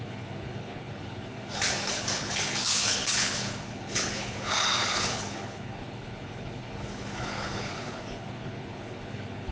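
A man breathing hard, a few loud, noisy breaths a second or two apart, with some short clicks and rustles among the early ones, over a steady low hum.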